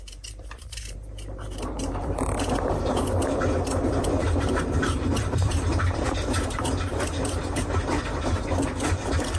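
Hand peeler scraping the skin off small potatoes: a quick, continuous run of short scratchy strokes, sparse at first and then steady, with one louder knock a little past halfway.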